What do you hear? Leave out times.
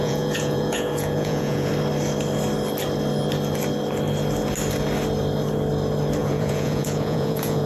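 Steady low electrical hum, with a few faint scattered clicks and rustles from latex-gloved hands handling a stethoscope.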